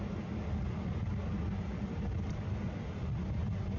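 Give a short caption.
Steady low rumble of outdoor background noise, heaviest in the bass, with no distinct events.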